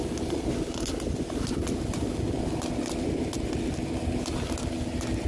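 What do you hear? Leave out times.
Wood fire crackling, with scattered sharp pops at irregular intervals over a steady low rumble.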